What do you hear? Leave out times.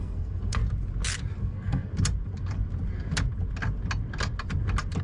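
Irregular small clicks and taps of a screwdriver working a screw loose on a van's ignition switch under the steering column, over a steady low rumble.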